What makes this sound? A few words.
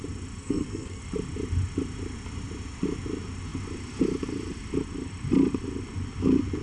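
cat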